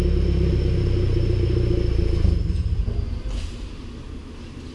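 Scion FR-S flat-four engine running at idle through a Cherry Bomb aftermarket exhaust, a deep steady rumble. About halfway through the rumble loses its steady note and fades, getting much quieter toward the end.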